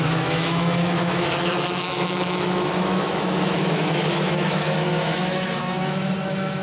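A pack of front-wheel-drive dirt-track race cars running hard together, many engines blending into one dense drone with pitches gliding up and down. It eases off a little near the end as the pack moves away.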